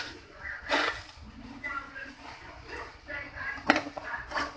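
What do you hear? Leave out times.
Cooking utensils knocking and scraping against an aluminium wok as mushrooms in it are stirred. There are several sharp clinks.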